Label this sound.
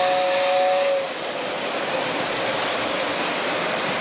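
model train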